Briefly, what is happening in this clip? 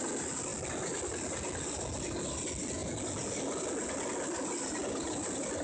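Canadian National mixed freight train rolling past: loud, steady rumble of the cars' steel wheels on the rails.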